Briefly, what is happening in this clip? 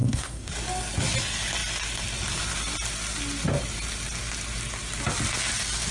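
Hot oil sizzling and spattering in a stainless steel pan as dried red chillies fry.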